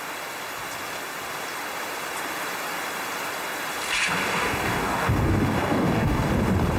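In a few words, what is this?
thunderstorm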